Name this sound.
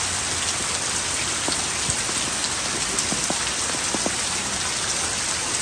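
rain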